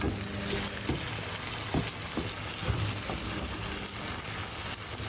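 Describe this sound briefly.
Minced-meat filling sizzling steadily in a frying pan, with sauce just added to it.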